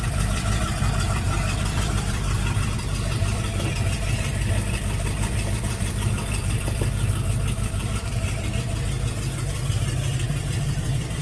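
Steady low hum of an engine idling.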